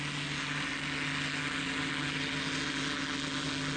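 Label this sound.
RC helicopter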